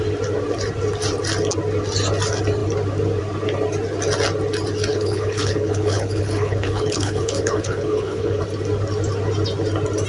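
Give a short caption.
Cats moving in a plastic bag, the plastic giving faint, scattered crinkles and rustles, over a steady low hum.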